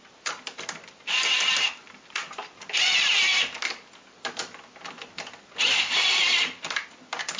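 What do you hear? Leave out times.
Socket driver tightening the cylinder-head stud nuts on a 156FMI CG125-clone engine, in short bursts of rapid clicking with pauses between.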